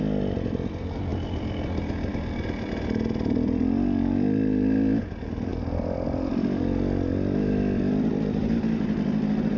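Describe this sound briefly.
KTM TPI two-stroke enduro motorcycle engine, heard from the rider's own bike, revving up and down repeatedly as it rides the trail, its pitch rising and falling with the throttle and gear changes.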